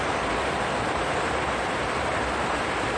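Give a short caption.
Rocky forest stream running over stones: a steady, even rush of water.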